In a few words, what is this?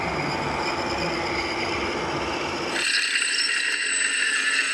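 RC excavator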